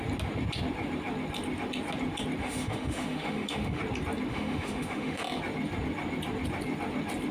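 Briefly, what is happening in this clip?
Eating by hand: chewing and mouth sounds, with fingers working rice and curry on a steel plate, heard as scattered small clicks over a steady background hum.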